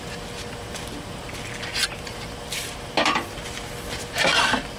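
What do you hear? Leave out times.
DeWalt sliding compound miter saw cutting through a wooden plank.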